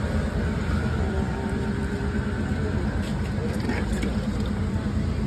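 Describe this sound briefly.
Steady low rumble of street traffic.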